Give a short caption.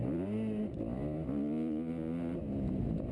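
Kawasaki KX250F's four-stroke single-cylinder engine revving hard under racing throttle, its pitch climbing and dropping again and again as the rider accelerates and backs off. Heard up close from on board the bike.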